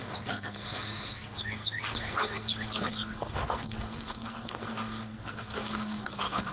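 German Shepherd close to the microphone, panting, with a quick run of short high whines about one and a half to two and a half seconds in. Rubs and knocks from the handheld phone are mixed in.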